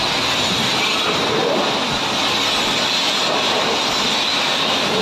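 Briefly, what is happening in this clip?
Miele S800 canister vacuum cleaner running while its floor head is pushed back and forth over a rug.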